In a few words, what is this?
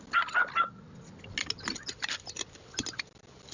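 electric drill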